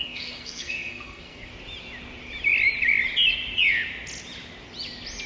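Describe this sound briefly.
Birds singing outdoors.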